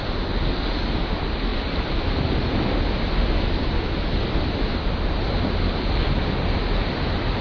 橋仔村, Beigan Township - sound of the waves
Sound of the waves, Small fishing village
福建省, Mainland - Taiwan Border, October 2014